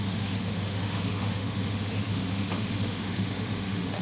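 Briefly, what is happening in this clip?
Onions and mushrooms sizzling steadily in oil in a frying pan, over a steady low hum, with a few faint clicks.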